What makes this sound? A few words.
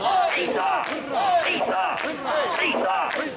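crowd chanting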